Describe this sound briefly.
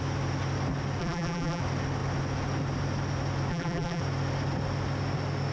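Caterpillar D6C crawler dozer's diesel engine running steadily under load while its blade pushes hay and manure, heard close to the machine.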